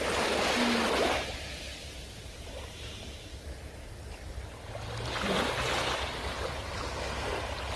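Small waves washing up onto a sandy beach on a calm sea: three gentle swells of surf, about half a second in, around five and a half seconds in and near the end.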